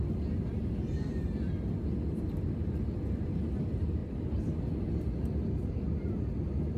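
Steady low noise of an airliner's engines and rushing air, heard from inside the cabin during the climb after takeoff.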